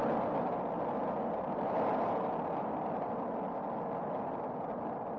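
Rolling thunder: a long rumble that swells about one and a half seconds in and then slowly eases off.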